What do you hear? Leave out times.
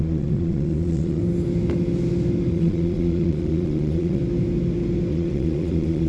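Jet airliner cabin noise during descent: the turbofan engines' steady drone and rumble, with two steady low hums.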